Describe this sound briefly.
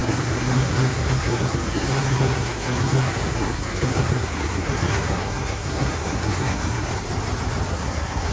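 1979 Pontiac Firebird's carbureted V8 cold-started on a freshly fitted distributor and new MSD spark plug wires.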